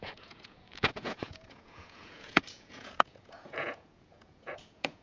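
Small plastic LEGO pieces clicking and snapping together by hand: a run of irregular sharp clicks, with a couple of short rustles.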